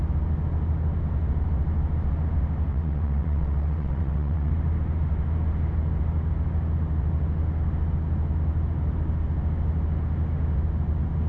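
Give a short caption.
Steady drone of a car driving on a wet road: a constant low engine and road rumble with tyre hiss over it.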